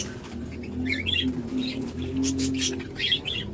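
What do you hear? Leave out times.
A cage of budgerigars fluttering and flapping their wings, with frequent quick wingbeats, amid their high chirping chatter.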